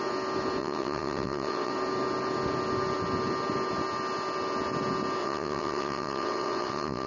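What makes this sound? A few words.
hum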